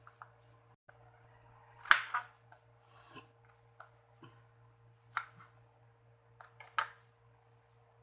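Kitchen knife slicing a red onion on a wooden cutting board: a few irregular, sharp knocks of the blade on the board, the loudest about one and a half seconds in.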